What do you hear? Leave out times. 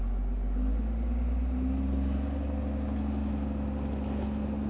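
New Holland wheel loader's diesel engine running steadily under load.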